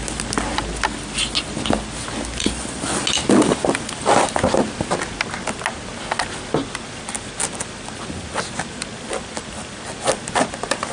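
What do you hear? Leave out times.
A cat wrestling a feather wand toy on carpet.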